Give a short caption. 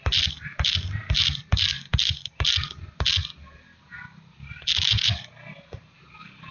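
Typing on a smartphone's on-screen keyboard.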